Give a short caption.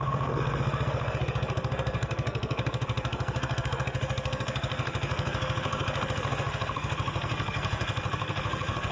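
1975 Honda XL100's single-cylinder four-stroke engine, running after its top-end rebuild.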